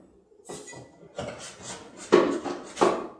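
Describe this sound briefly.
A large cardboard box being handled and moved about on the floor: irregular rustling and scraping of cardboard with a few dull knocks.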